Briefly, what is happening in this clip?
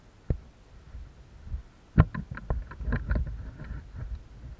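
Footsteps and gear handling noise of a person moving on a leaf-covered forest floor.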